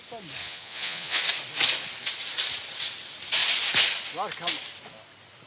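Dry date-palm fronds rustling and scraping in several bursts as a climber works among them at the top of the tree, with a sharp snap about four seconds in. A few short bits of a man's voice come in between.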